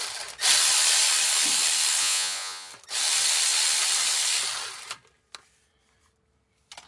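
Milwaukee cordless ratchet spinning out the long 8 mm bolts of an oil pump pickup in three runs, with short breaks between them. It stops about five seconds in, leaving only a few light clicks.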